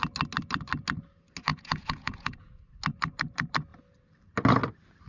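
Trolling motor propeller being worked by hand with pliers to clear grass clogged around the prop shaft: three quick runs of rapid clicking, then a short scrape near the end.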